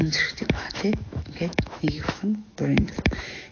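Speech: a single voice talking softly, with short sharp clicks between the words.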